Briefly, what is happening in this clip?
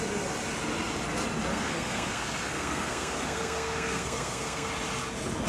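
CNC metal laser cutting machine at work cutting sheet metal: a steady loud hiss with a faint hum that comes and goes.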